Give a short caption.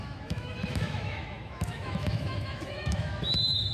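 Volleyball bounced on a hardwood gym floor before a serve.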